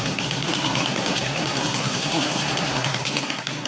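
Sewing machine stitching a seam through lehenga fabric at a steady, rapid, even rhythm, then stopping at the end.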